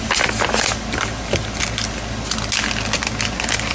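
Kraft paper envelope and small plastic zip bags rustling and crinkling as they are handled. Sharp crackles come thick in the first second and sparser after that, over a steady low hum.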